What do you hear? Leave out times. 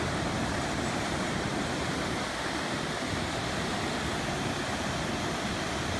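Ocean surf breaking and washing up the beach: a steady, unbroken rushing noise.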